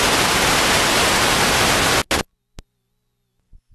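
Loud video static hiss, like an untuned TV or VHS tape, that cuts off abruptly about two seconds in. A sharp click follows, then a faint low hum with a few soft clicks near the end.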